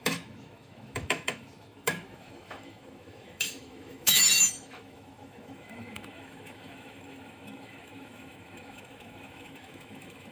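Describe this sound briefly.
A metal spoon clinking and knocking against the inside of a stainless steel pot of water, a handful of separate clinks.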